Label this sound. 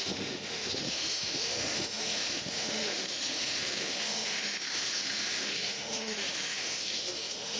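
leaf blower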